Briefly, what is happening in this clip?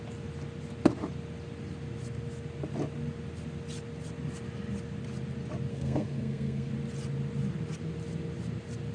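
Tint brush strokes spreading bleach through a hair bundle and gloved hands handling hair on a tabletop.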